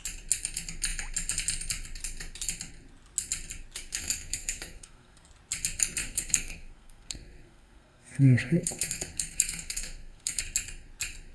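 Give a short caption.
Computer keyboard typing in bursts of rapid keystrokes separated by short pauses.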